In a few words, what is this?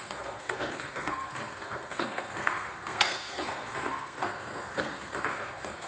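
table tennis ball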